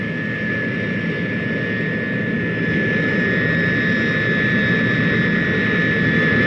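Tu-95 bomber's four turboprop engines with contra-rotating propellers running on the ground just after start-up: a steady high whine over a dense rumble, growing a little louder about two and a half seconds in.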